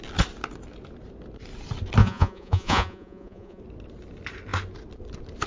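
A small cardboard box being opened and clear plastic blister trays of press-on nails pulled out and handled: a series of sharp crinkles and clicks, the loudest about two and a half seconds in.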